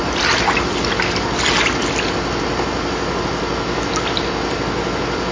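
Water splashing and sloshing in a hydro-dipping tank as the freshly dipped dirt bike side cover is shaken about in it: two short splashes in the first two seconds, then a steady low hum with faint drips.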